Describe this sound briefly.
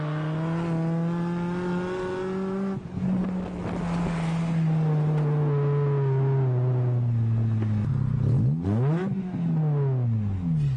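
Nissan 200SX engine running loud through a straight vertical exhaust stack (a "fart cannon") poking up through the hood.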